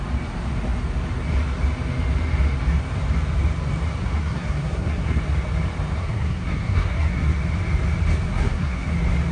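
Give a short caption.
LM-68M3 tram running along its track, heard from inside the passenger saloon.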